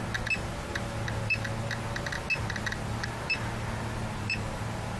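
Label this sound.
Geiger counter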